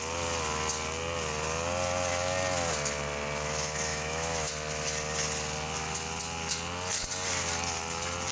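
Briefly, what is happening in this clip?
Backpack brush cutters running as they mow weeds and grass.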